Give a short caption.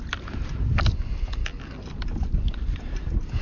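Scattered knocks and clatter as a landing net holding a small bonnethead shark is brought aboard a fishing boat and handled against the gunwale, over a steady low rumble of wind on the microphone.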